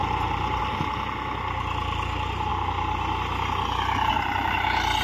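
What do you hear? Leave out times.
Eicher 485 tractor's three-cylinder diesel engine running steadily under load as it drives a 7-foot Shaktiman rotavator through the soil.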